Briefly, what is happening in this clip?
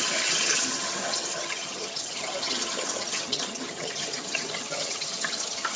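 Water from a kitchen faucet's pull-down sprayer running steadily into a stainless steel sink and over a bathing puppy, splashing, with a few louder splashes along the way.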